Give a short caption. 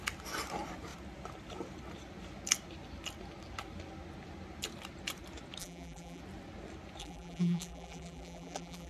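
Close-miked chewing of kimbap, soft and low, with scattered small clicks and taps throughout.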